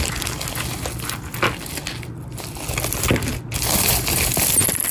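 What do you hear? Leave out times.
A hand rummaging through a heap of costume jewelry: beaded necklaces, chains and bangles rustling and clicking against one another.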